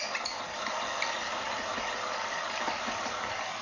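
Electric stand mixer running, its beater creaming softened butter, cream and sweetener in a glass bowl: a steady whirring with a few light high ticks in the first second. It cuts off just before the end.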